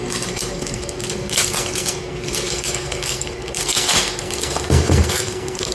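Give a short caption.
Clear plastic treat bags crinkling and rustling in irregular bursts as pieces of butter bar are packed into them, with a steady low hum underneath.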